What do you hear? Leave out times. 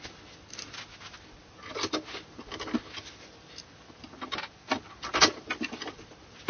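Hands fitting a fan and its screws inside a PC case: scattered clicks, rubs and small rattles of plastic and metal parts.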